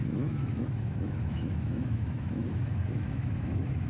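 Several motorcycle engines running at idle close by, with a few short rising revs in the first half.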